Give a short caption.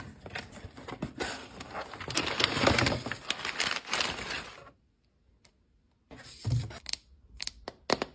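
A cardboard shipping box is opened and brown kraft packing paper is crumpled, rustled and pulled out. After a short pause comes a run of quick, light clicks of long acrylic nails tapping a plastic toy capsule.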